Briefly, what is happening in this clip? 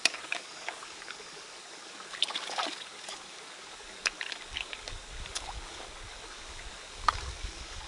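Shallow stream trickling faintly, with scattered small splashes and clicks as hands search among the submerged stones.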